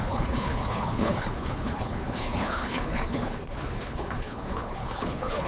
虎尾黃昏市場, Huwei Township - Sunset Market
Walking in the market, Sunset Market